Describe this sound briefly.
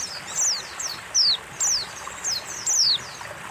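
Female white-eye (pleci) calling.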